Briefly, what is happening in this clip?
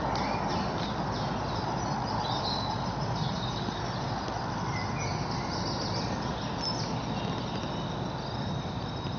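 Woodland ambience.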